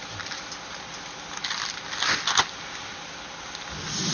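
Vertical packing machine running with a steady mechanical hum, with a couple of sharp clicks about halfway through. Near the end a filled plastic packing bag crinkles loudly as it is handled.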